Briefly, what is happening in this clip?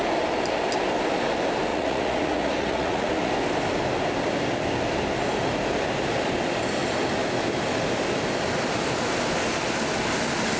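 Vintage tram running on steel rails through a concrete tunnel, a steady rumble with echo.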